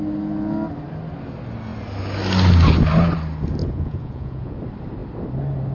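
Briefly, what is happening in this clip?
A car's engine on an autocross run, revving hard.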